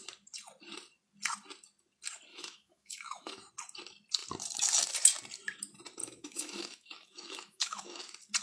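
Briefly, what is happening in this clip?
Close-up crunching and chewing of hard ice: many short, sharp bites and cracks at an irregular pace.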